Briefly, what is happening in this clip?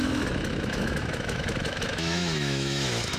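KTM 250 EXC two-stroke dirt bike engine, heard from on board, revving up and down again and again under the rider's throttle on a slippery trail.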